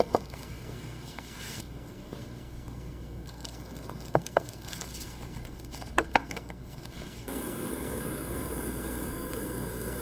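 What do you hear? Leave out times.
Tableware clinking lightly: a few short ringing clicks in pairs.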